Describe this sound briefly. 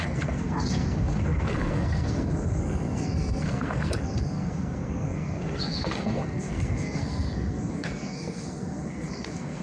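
Birds calling from the riverbank vegetation: short high chirps repeated many times over a steady outdoor background, with a few sharp clicks in between.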